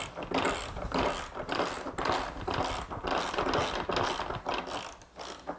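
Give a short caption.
Hand ratchet wrench clicking in short back-and-forth strokes as it drives a hex-head screw through a caster's mounting plate into plywood.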